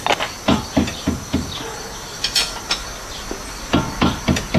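Hand tools working on car suspension hardware: irregular sharp metallic clicks and clinks, a few at a time, with quieter gaps between.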